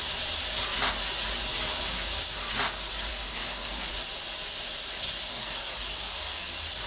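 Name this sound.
running water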